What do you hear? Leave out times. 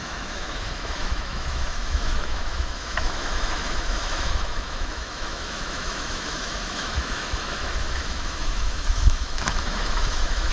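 Rushing river water, a steady hiss, with wind buffeting the microphone in irregular low gusts.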